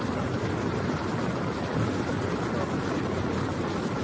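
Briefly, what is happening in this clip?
Fast-flowing floodwater rushing past, a steady, even noise with no change in level.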